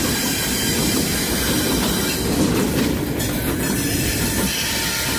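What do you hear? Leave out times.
Norfolk Southern diesel locomotive passing close, its engine rumbling.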